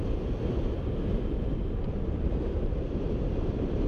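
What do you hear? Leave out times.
Steady, loud wind rumble buffeting the microphone of a camera on a road bike descending at speed.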